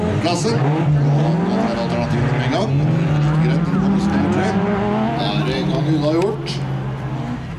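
Several Supernasjonal rallycross cars over 2400 cc racing, their engines revving up and down through the gears. The sound is loud until about six and a half seconds in, then fades as the cars move away.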